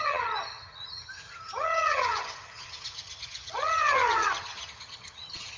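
Eurasian lynx calling in the mating season: three drawn-out yowls about two seconds apart, each rising and then falling in pitch.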